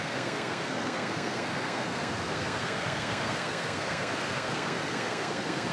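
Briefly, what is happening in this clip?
Steady, loud rush of water cascading over rocks at a jungle waterfall.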